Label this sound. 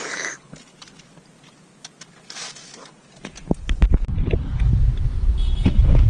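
straw slurp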